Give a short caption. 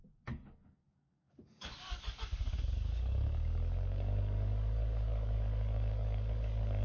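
A few sharp clicks and knocks.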